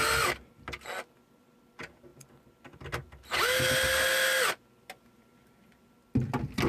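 Cordless drill-driver turning wood screws in plywood in two short runs: one ends about half a second in, and the other lasts about a second near the middle. Each run is a steady whine after a quick spin-up. A few knocks and clatters come near the end.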